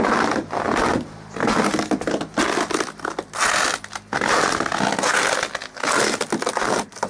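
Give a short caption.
Footsteps crunching through crusty, frozen snow: a long, regular series of sharp crunches.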